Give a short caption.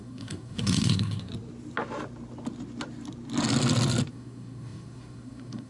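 Small die-cast toy cars handled on a wooden tabletop: scattered clicks and taps.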